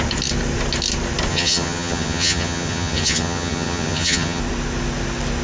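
A wrench clicking against the half-inch end fitting of a steel-braided oil pressure gauge line as it is tightened into the engine block: short, sharp metal clicks every half second to second, thinning out toward the end, over a steady low hum.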